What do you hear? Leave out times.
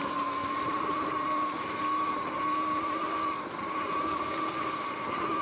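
Sur-Ron X electric dirt bike riding along a dirt trail.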